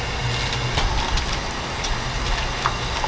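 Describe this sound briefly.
Kitchen work noise: a steady low hum with scattered light clicks and knocks, and some wet handling and water sounds.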